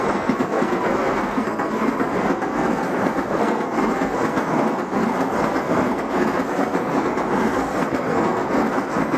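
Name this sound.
bullet train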